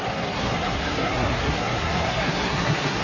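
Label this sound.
river rapid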